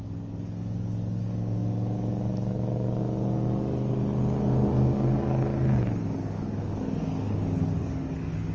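Electric RC plane's brushless motor and propeller humming steadily as the plane flies past overhead. It grows louder, then drops slightly in pitch and eases off about five and a half seconds in.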